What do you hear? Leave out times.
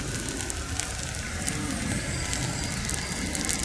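Bushcraft torch of rolled birch bark and tree resin burning, crackling faintly.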